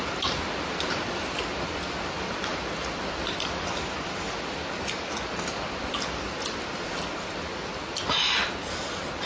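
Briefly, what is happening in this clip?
Hands eating from stainless steel plates: scattered light clicks and ticks of fingers and food against the metal, over a steady low hiss.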